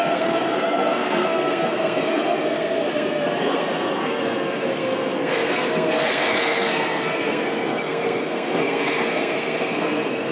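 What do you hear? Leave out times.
Electric train slowing down: several whining tones fall steadily in pitch as it brakes, over rattling and squealing wheels.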